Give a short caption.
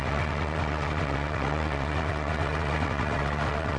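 Narrowboat's diesel engine running steadily at low revs.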